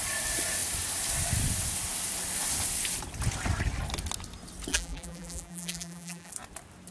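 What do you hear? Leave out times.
Garden-hose water spraying from a PVC undercarriage washer wand: a steady hiss.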